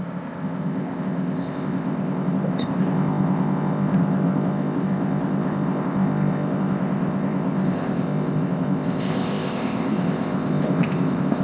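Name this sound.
traffic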